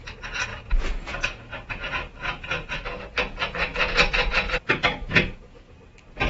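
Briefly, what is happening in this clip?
Quick run of light metallic clicks from a wrench tightening the axle nut on a solid rubber cart wheel.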